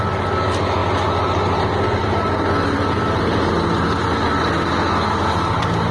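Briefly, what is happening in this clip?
Diesel truck engine running steadily.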